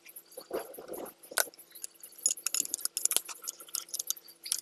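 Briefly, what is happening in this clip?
Rapid, irregular metallic clicking and clinking of a ratchet and wrenches tightening the bolts of the pinion housing on a tractor's front-axle differential.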